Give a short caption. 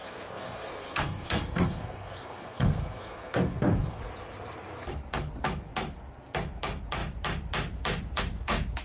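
A hammer drives a nail into a wooden plank. First come scattered, uneven taps.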